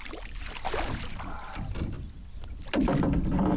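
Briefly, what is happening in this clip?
Water splashing in irregular bursts as a hooked smallmouth bass thrashes at the surface beside the boat and the landing net dips in while the fish is netted on a fly rod.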